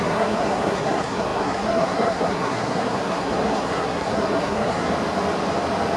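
Rome Metro Line C train running along its track, heard from inside the car: a steady rolling and running noise with a faint hum.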